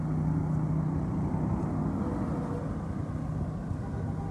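Street traffic on a wet road: a vehicle engine running steadily with a low hum over general road noise.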